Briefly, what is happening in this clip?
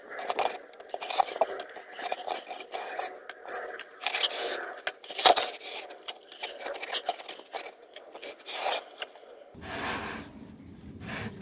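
A hand and a rag rubbing and scraping wet diatomaceous-earth sludge off the fiberglass inside of a pool filter tank, in quick irregular strokes.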